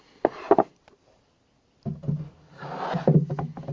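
Plywood boards scraping and knocking against the plywood walls of a subwoofer box's slot port as they are slid in by hand: a short scrape about half a second in, then a longer, rougher scrape with a low drone from about two seconds in.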